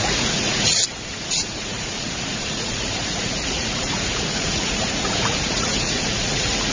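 Steady rushing noise of water flowing in a small shallow ditch, with two brief loud bursts of noise about a second and a second in.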